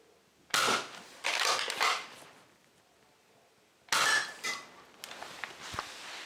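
NERF Commander Elite 2.0 pump-action foam-dart blaster firing twice, about three and a half seconds apart. Each sharp pop is followed by plastic clacks as the slide is pumped to prime the next dart.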